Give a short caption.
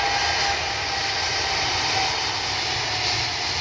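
Boeing 787-8 twin-engine jet at takeoff power on its takeoff roll, a loud steady roar.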